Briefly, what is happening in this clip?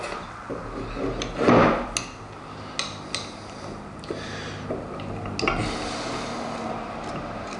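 Small metal clicks, clinks and scrapes of a screwdriver working at the screws of a Wilton Bullet vise and of loose steel screws being handled, with a few knocks on the wooden bench.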